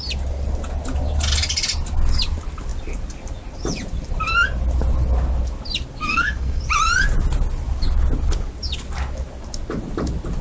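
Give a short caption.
A bird calling.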